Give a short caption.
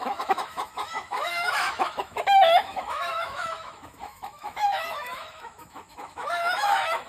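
A flock of chickens, roosters among them, clucking and calling in complaint.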